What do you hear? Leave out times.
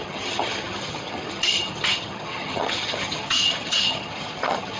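Sticks used as swords clacking together in a mock sword fight.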